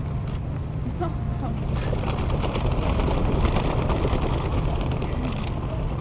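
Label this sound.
dove wings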